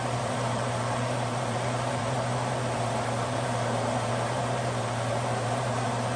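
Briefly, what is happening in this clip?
Steady hum of a fan motor running.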